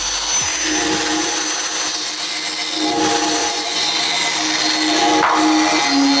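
Angle grinder with a thin cut-off disc running at full speed with a high whine, then cutting into a square steel tube. The cutting noise grows louder over the last couple of seconds.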